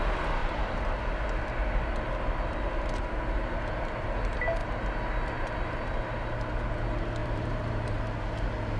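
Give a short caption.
Boeing 737 jet engines at takeoff thrust during the takeoff roll, a steady jet roar with a whining tone over a deep rumble.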